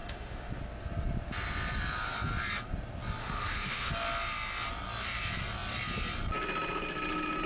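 Bench grinder wheel grinding a steel mower driveshaft part, starting about one and a half seconds in as the metal is pressed to the wheel, with a short break a second later. Near the end the sound turns duller, with a few steady tones.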